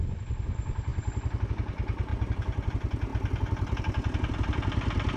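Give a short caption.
Royal Enfield Himalayan's 411 cc single-cylinder engine running under way at low-to-moderate revs, its firing pulses coming in a steady rapid beat.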